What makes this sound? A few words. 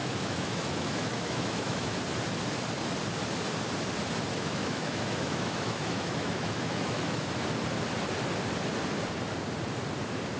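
stream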